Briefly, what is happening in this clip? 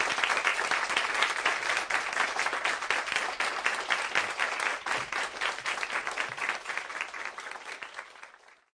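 Audience applauding: many hands clapping steadily.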